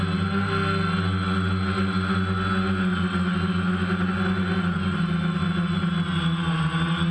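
DJI Phantom quadcopter's electric motors and propellers whirring steadily in flight, heard up close from the GoPro mounted on the drone. The pitch wavers slightly, dipping a little near the end.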